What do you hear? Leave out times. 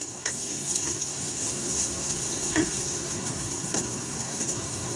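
Fried rice sizzling in a frying pan while being stirred with a wooden spatula.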